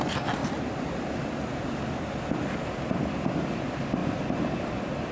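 Wind buffeting the camcorder's microphone: a steady low rush of noise with no distinct events.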